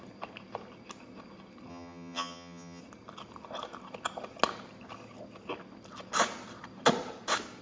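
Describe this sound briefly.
Close-up chewing of a mouthful of lo mein noodles, with irregular wet mouth smacks and sharp clicks.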